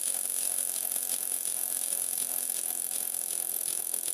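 Bicycle freewheel ticking in an even run over a steady hiss, fading in at the start and fading out near the end.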